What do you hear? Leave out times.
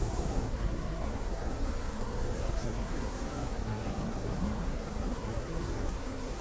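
Steady low rumble of ocean surf breaking and washing, mixed with wind. A faint high hiss cuts in and out several times.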